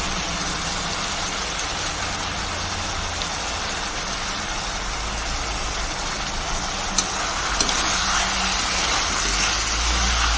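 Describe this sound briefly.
Chicken frying in oil in a metal wok, sizzling steadily over a low, steady rumble.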